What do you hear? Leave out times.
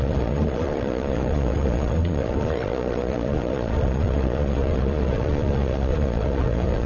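Truck's diesel engine idling with a steady low rumble and faint hum.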